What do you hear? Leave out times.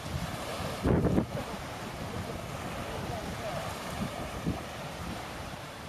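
Small waves washing on a sandy shore.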